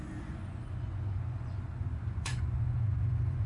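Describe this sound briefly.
3D printer's cooling fans running with a steady low hum.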